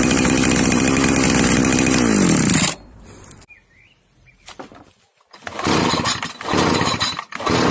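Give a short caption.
Small Chinese two-stroke brush cutter engines. The first runs steadily and its pitch drops just before it cuts off.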